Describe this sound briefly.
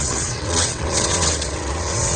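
Gas string trimmer's two-stroke engine running while cutting weeds, its speed rising and falling with the throttle.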